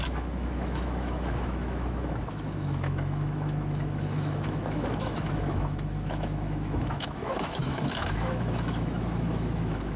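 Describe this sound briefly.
Toyota Land Cruiser 80 Series engine heard from inside the cab, running at crawling speed over rock ledges, with scattered knocks and rattles from the truck body and gear.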